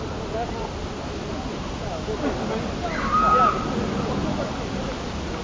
lisbon, jardim da estrela - park ambience
park ambience, nice summer evening.